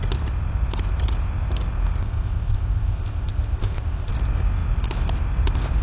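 Typing on a computer keyboard: irregular runs of key clicks as words are entered, over a steady low hum.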